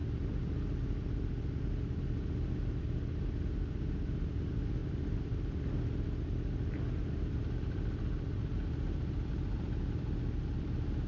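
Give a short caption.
Racing motorcycle engines idling steadily, low and even, with no revving.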